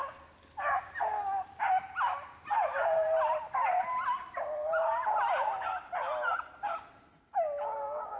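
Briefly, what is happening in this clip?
A pack of beagles baying in full cry as they run a rabbit's scent trail: many overlapping howling calls.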